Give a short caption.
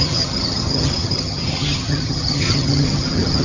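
Steady high-pitched drone of insects over a low outdoor rumble.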